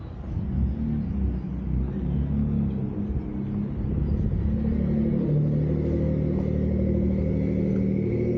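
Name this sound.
car engine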